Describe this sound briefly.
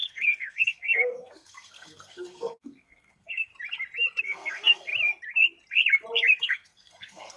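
Red-billed leiothrix singing.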